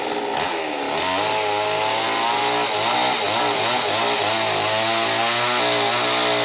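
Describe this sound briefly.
Two-stroke petrol chainsaw running at high speed through teak timber in three long stretches, each ending as the engine speed falls away, with lower, wavering engine speed between them.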